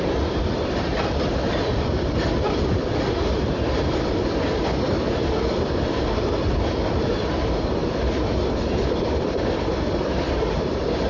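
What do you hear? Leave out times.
Freight train of tank cars rolling past close by: a steady rumble of steel wheels on rail with occasional clacks.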